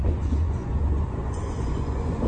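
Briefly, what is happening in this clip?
NI Railways diesel multiple unit running into the platform: a steady low engine hum with wheels rumbling on the rails.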